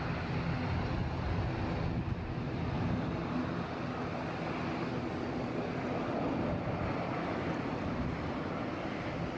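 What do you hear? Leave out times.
Jet engines of a Singapore Airlines Airbus A330 landing, a steady rumble as it flies low on final approach toward the runway.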